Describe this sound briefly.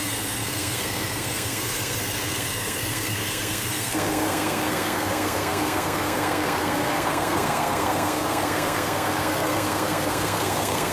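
MQ-8B Fire Scout unmanned helicopter's turboshaft engine and rotor running steadily with a high turbine whine.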